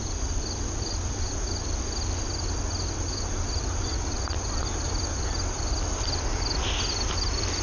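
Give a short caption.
Insects trilling steadily: a continuous high buzz with a faster pulsing trill beneath it. Under them runs a low rumble, and a few faint clicks come through now and then.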